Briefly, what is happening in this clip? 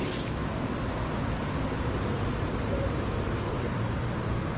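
Steady loud roar of commercial kitchen equipment.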